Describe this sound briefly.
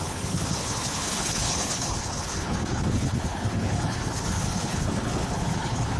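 Street traffic noise.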